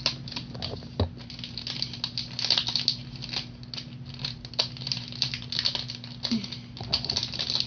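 Shiny foil toy packet crinkling and crackling in hands as it is pulled open, in irregular crackles throughout.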